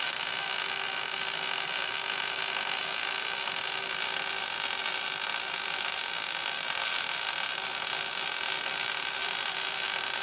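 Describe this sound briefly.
MAG (gas-metal arc) welding arc burning steadily with a continuous high hiss as the back-side pass is laid on a thick steel plate butt joint.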